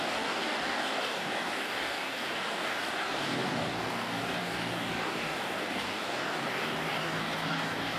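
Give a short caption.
Steady hiss of heavy rain and wind over harbour water.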